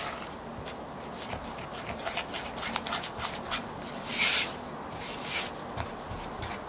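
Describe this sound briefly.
Silicone spatula stirring dry flour and cocoa powder in a glass bowl: irregular soft scrapes and light taps against the glass.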